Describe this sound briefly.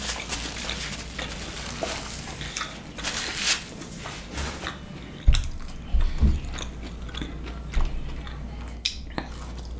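Close-miked chewing and biting of fried food, mostly french fries, with soft crunches and mouth clicks.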